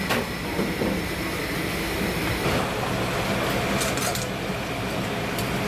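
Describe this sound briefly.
A kitchen knife scraping scales off a scorpionfish.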